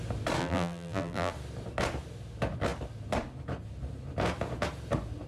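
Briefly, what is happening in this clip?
Car exhaust popping and banging.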